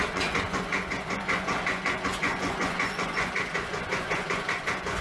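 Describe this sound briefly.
1964 Deutz D15's single-cylinder air-cooled diesel running with an even, rapid chug while the tractor backs out of the shed and drives off at low speed.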